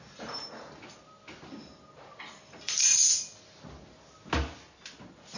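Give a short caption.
Copper pipe being worked in a hand-lever pipe bender.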